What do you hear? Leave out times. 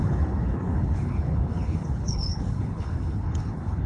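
Outdoor background.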